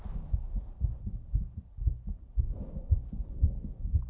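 Muffled, irregular low thumps and rubbing as clothing presses against a body-worn microphone during a hug.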